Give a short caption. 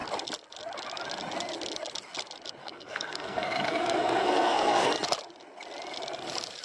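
RC desert buggy driving on the road: its motor whine rises and falls with the throttle over the rattle and crunch of tyres and chassis on the pavement.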